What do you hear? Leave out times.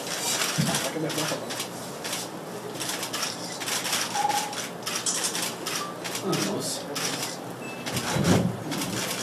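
Camera shutters clicking many times in irregular runs, over faint murmuring voices.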